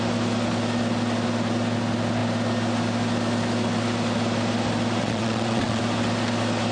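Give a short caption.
Hammel mobile shredder's diesel engine running in a steady drone while the machine crunches and tears through a car body in its hopper.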